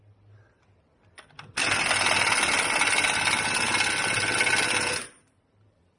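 Impact wrench hammering on the central drive-shaft bolt of a wheel hub in one steady run of about three and a half seconds, starting about one and a half seconds in. A few short clicks come just before it, and another comes near the end.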